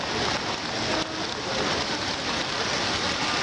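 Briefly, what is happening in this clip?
American Flyer S-gauge model freight train passing close by, its wheels making a steady rumble and clatter on the metal rails.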